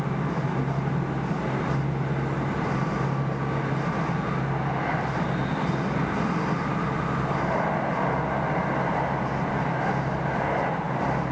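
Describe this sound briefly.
Steady running noise of a Kintetsu 5211-series electric train heard inside motor car Mo 5261: wheels on rail and running gear as the train travels between stations, with no marked change in level.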